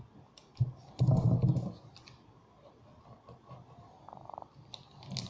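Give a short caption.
Handling noises from unpacking a Kawai triple pedal unit: irregular knocks and clicks, with a few longer rustles and scrapes of cardboard and plastic wrapping.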